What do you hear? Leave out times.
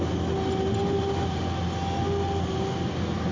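Kobelco SK200 hydraulic excavator working: a steady diesel engine drone with a few held higher tones.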